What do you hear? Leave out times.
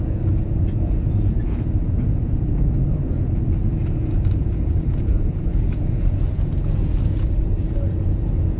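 Jet airliner cabin noise while taxiing: a steady low rumble from the engines and the wheels rolling, with a constant hum running underneath.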